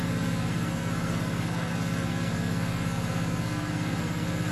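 Honda EX1000 suitcase generator's small engine running steadily while powering an 800 W oil-filled radiator, which is more than its 750 VA rating.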